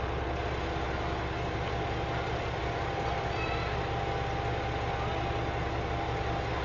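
JR Shikoku 2000-series diesel railcar's underfloor engines idling with a steady low hum while the train stands still.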